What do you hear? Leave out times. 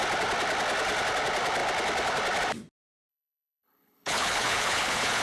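Very loud, distorted machine-gun fire, a continuous rapid rattle.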